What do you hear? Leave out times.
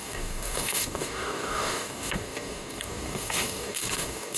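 Close-miked eating sounds: soft wet chewing and mouth noises, with scattered sharp clicks of a knife and fork cutting through chicken enchiladas in a foil tray.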